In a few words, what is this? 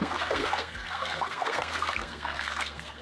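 water splashing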